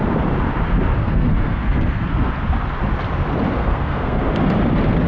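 Wind rushing over the microphone of a camera riding on a moving bicycle, an even low rumble, with city street traffic mixed in.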